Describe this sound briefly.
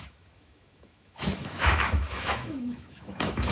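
A Shiba Inu flopping and rolling against a pop-up fabric cat tunnel on carpet: several separate bursts of thumps and rustling fabric, some sharp, with short quiet gaps between them.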